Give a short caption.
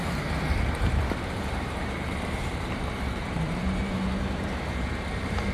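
Steady rumble of road traffic, with a faint engine hum that rises and falls in pitch now and then.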